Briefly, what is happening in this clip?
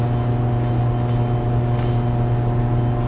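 Stick (MMA) welding arc from a VEVOR 140A inverter welder at 60 amps, crackling and sizzling steadily as the rod burns on steel, over a steady low hum.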